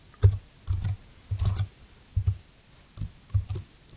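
Computer keyboard being typed on: faint, irregular keystroke clicks.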